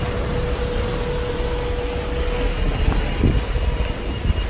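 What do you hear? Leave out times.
A van's engine and tyres on wet cobblestones, over a steady low rumble of wind on the microphone.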